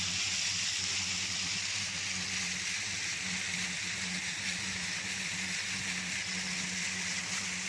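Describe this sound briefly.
A pump set running steadily, with water pouring out in a constant rush over a low, even hum.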